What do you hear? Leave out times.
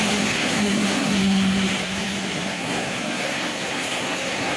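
Steady hiss of rain.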